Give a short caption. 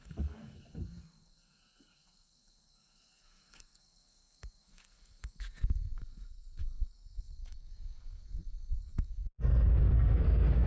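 Safari jeep driving on a forest dirt track: a steady, loud rumble of engine and wind noise.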